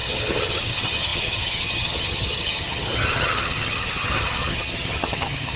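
Insects calling steadily in a continuous high-pitched hiss, over a low rumble.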